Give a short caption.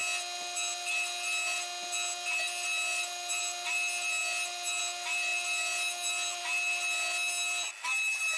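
CNC router spindle whining with a stack of steady high tones as a quarter-inch end mill cuts a spark plug hole into a metal cylinder head.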